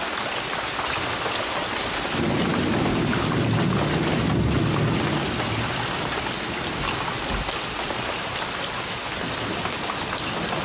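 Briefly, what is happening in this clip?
Steady light rain falling, with thunder rumbling.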